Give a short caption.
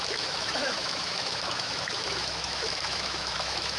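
Shallow river water flowing steadily, a constant rushing stream sound.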